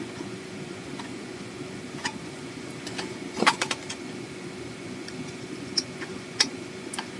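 Old Midwest tin snips cutting a notch into thin aluminium sheet: a few faint, sharp snips and clicks, with the loudest cluster about three and a half seconds in.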